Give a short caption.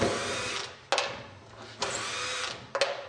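Cordless drill-driver backing wood screws out of batten strips, one screw after another.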